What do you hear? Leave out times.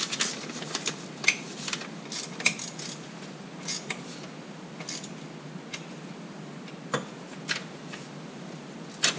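Small metal clinks, clicks and taps of hand tools and fittings being handled while working on a stern drive's trim ram mounting, coming irregularly.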